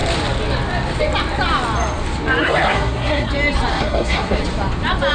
北斗大菜市場, Beidou Township - Walking in the old market
Walking in the old market, Traffic sound, sound of the birds, Most businesses have been resting